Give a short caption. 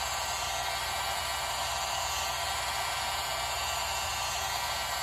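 Hair dryer running steadily with a small-motor whine, blowing wet acrylic pour paint outward across a tile to open it into a bloom.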